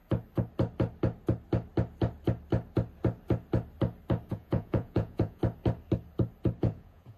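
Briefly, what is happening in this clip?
Kitchen knife chopping vegetables on a wooden cutting board.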